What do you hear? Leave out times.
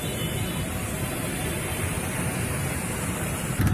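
Motor traffic on a flooded street: motorcycle and scooter engines running as they ride through water.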